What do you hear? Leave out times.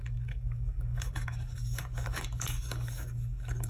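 Paper sticker sheets rustling and crinkling as they are handled, with stickers being peeled off their backing in short, scattered bursts. A steady low hum runs underneath.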